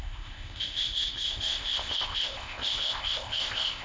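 Outdoor nature ambience fading in over the first second: a rapid high chirping from a small animal, about five chirps a second in runs broken by short pauses, over a steady low rumble.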